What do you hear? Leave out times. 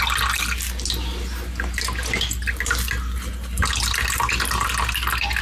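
Celery juice dripping and trickling from a mesh strainer into a bowl as a metal ladle presses and scrapes wet blended celery pulp against the mesh.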